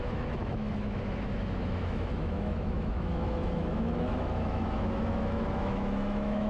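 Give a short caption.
BMW E30 race car's straight-six engine running at high revs under load, heard from inside the stripped cockpit, its pitch climbing slowly and steadily along the straights.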